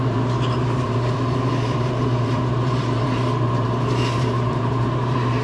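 Small electric motor running with a steady low hum and a hiss.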